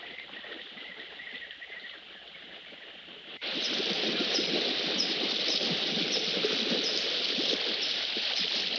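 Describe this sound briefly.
A swimmer doing front crawl in a pool.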